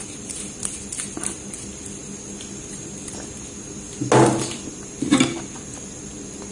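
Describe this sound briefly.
Small clicks and taps of tools and objects handled on a workbench.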